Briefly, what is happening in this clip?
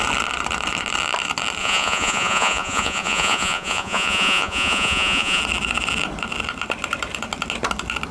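Battery-operated smoke puffer's small fan whirring steadily as it puffs smoke at a gas water heater's draft hood for a draft test. Scattered clicks and knocks from handling.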